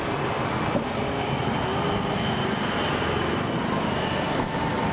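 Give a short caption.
Steady road traffic noise, an even rush of vehicle sound with faint voices beneath it.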